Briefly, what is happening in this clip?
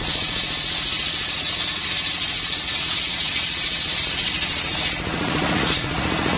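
Home-built circular saw bench ripping a coconut-wood log.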